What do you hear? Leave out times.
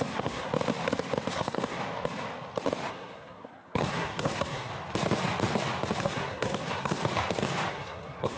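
Daytime fireworks shells bursting overhead.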